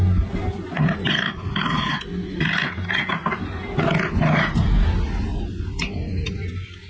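A woodworking tool working wood in short, irregular noisy strokes, roughly one or two a second, over a steady low hum.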